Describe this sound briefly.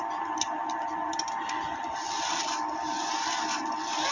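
Small metal clicks and rubbing from a cuckoo clock movement being handled and worked through a function test, over a steady hum.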